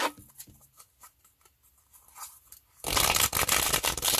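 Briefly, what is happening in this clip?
A tarot deck being shuffled by hand.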